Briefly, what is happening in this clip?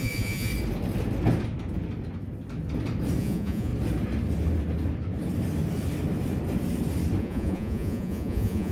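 Railway coach running along the track, heard from inside.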